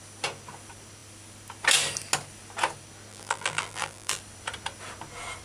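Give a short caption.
Stainless steel T-fal pressure cooker lid being fitted onto the pot.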